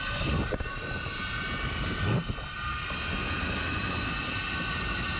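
Zip line trolley pulleys running fast along the steel cable with a steady high whine, over heavy wind buffeting on the microphone that gusts louder a couple of times.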